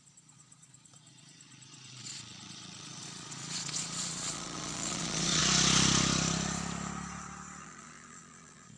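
A motorcycle passing along the road: its engine grows louder, is loudest about six seconds in, then fades away.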